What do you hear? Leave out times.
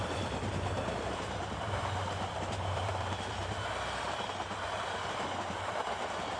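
KiwiRail diesel locomotive approaching, its engine drone growing steadily louder.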